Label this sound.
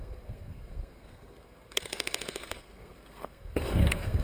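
airsoft gun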